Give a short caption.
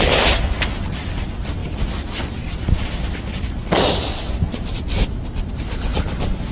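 A congregation weeping quietly.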